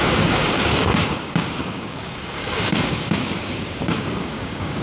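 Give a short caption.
Aerial firework shells bursting one after another.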